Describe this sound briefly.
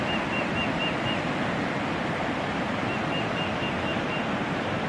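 Floodwater rushing through the rapids of a swollen river: a steady, unbroken wash of water noise.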